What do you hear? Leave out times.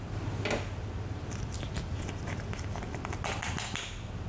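Small glass nail polish bottles and their plastic caps clicking and tapping as they are handled, opened and closed.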